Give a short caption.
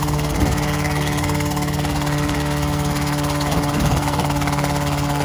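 Small helicopter running on the ground before takeoff, engine and main rotor turning steadily at speed. A steady hum of several tones with a rushing noise that swells and fades over it.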